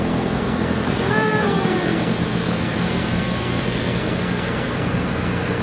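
The river ferry's engine runs with a steady low drone. Just over half a second in, a voice calls out once, a drawn-out call falling in pitch for about a second.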